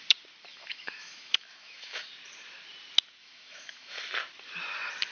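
Mouth sounds of someone eating passion fruit pulp straight from the shell: sucking and slurping, with a few sharp clicks of the lips and a longer noisy slurp about three and a half to four and a half seconds in.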